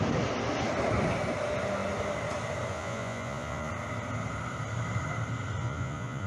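CTrain light-rail train moving past the platform and away along the track. Its rolling rumble and a steady whine fade gradually as it goes.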